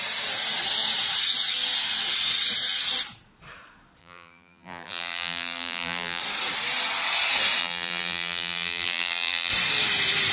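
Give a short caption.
Bonitec Handy Stripper Eco, a handheld pneumatic stripping tool, running with a loud steady hiss of compressed air as it knocks die-cut waste out of a stack of sheets.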